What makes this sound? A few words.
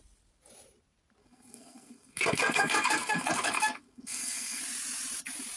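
spray bottle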